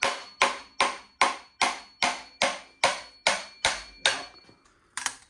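Small hammer tapping metal on an engine on a stand: a steady run of about a dozen sharp, slightly ringing strikes, roughly two and a half a second. They stop about five seconds in, with one last tap after a short pause.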